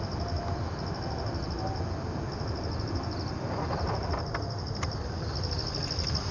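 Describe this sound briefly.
Tropical forest insects.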